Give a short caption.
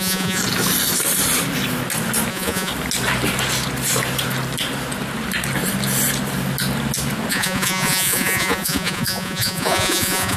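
People eating roasted crocodile with their hands: wet chewing, lip-smacking and short clicks, with meat and skin torn apart, over a low steady hum.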